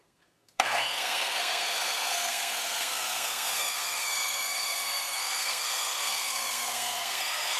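Small-bladed power miter saw switched on about half a second in, its motor whining up to speed and then running steadily as the blade is lowered into a roll of seamless background paper. The pitch sags slightly late on as the blade takes the load. The blade is too small to cut all the way through the roll.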